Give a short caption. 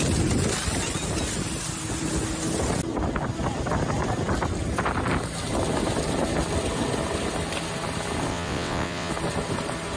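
Speedboat engine running at speed under the rush and splash of water along the hull.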